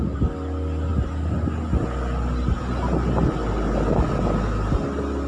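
Wind buffeting a phone's microphone, low gusts that come and go, over the wash of waves breaking on a sandy beach.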